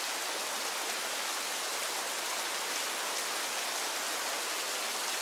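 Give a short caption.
Steady rain: an even, dense hiss with no single drops or thunder standing out.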